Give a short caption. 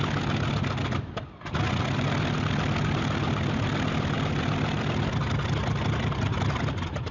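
Focke-Wulf Fw 190's uncowled radial engine running steadily at low speed on a ground run.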